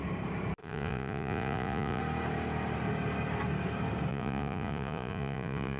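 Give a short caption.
Motorcycle engine running steadily on the move, heard from the pillion seat, with wind rushing over the microphone.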